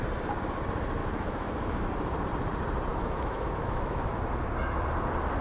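Motorcycle being ridden, heard from the rider's microphone: a steady rush of wind and road noise with no distinct engine note standing out.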